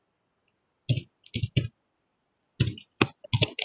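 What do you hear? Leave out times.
Computer keyboard typing: a single keystroke.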